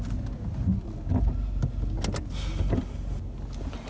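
Seat Ibiza's 1.4 16-valve petrol engine running at low revs, heard from inside the cabin as a steady low hum, with a few light clicks and knocks.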